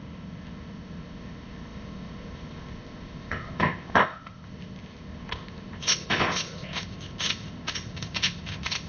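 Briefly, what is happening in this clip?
Kitchen knife and hands working raw chicken breast on a wooden cutting board: scattered sharp knocks and clinks of the knife against the board.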